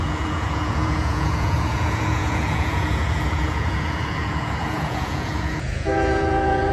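Loaded tank cars of a freight train rolling across a railroad bridge, a steady rumble. Near the end a locomotive's air horn comes in, a loud steady chord held to the end.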